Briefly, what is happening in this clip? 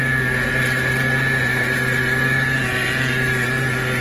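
Wire-fed automatic welding arc burning steadily as the machine runs a circumferential weld joining a rod end to a hydraulic cylinder rod, a continuous hiss and buzz over a steady low machine hum.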